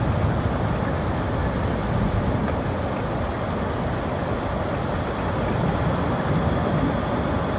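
Steady rain, an even hiss with scattered faint ticks of drops.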